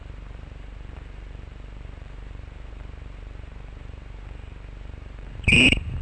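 Steady hiss of an old cine-film soundtrack, broken about five and a half seconds in by one short, loud, high blast of an umpire's whistle.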